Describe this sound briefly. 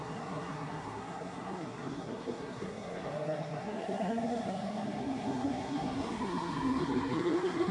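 Electric subway train pulling out of the station.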